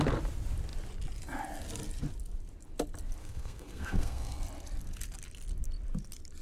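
Water sloshing and splashing close by, over a steady low rumble, with a sharp click about two and a half seconds in.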